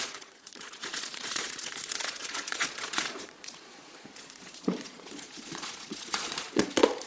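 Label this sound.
gift wrapping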